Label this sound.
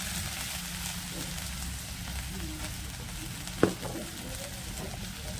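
frying food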